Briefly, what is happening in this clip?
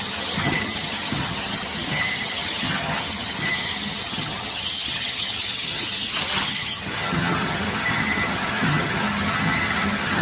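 Spindleless veneer peeling lathe and veneer line running, with a steady machine hum.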